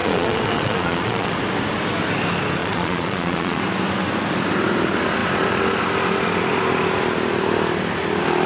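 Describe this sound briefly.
Road traffic on a steep climb: a UD Quester heavy truck's diesel engine pulling a load of concrete railway sleepers uphill in a steady drone.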